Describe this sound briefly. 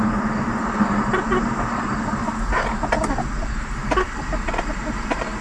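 Backyard hens clucking now and then.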